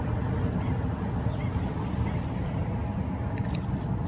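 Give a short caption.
A steady low outdoor rumble.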